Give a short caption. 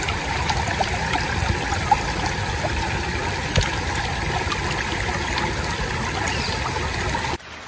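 A shallow rocky stream rushing and gurgling over boulders, a steady sound of flowing water.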